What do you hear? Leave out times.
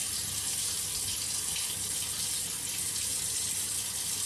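Shower running: a steady rush of water.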